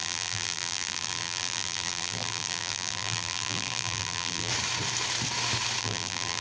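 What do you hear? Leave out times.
Sauce-dipped flour tortilla frying in shallow oil in a skillet: the oil sizzles steadily, with scattered small pops and crackles.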